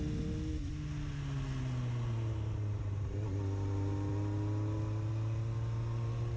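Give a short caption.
Honda CBR600F4's inline-four engine heard from on board under way.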